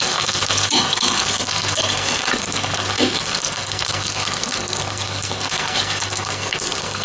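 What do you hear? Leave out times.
Oil sizzling in a stainless steel pot as zucchini fritters fry.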